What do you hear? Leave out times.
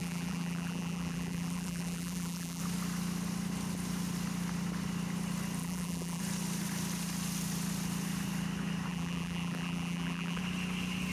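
Motorcycle engine running steadily while riding through a flooded street, with a constant hiss and swish of water under the tyres.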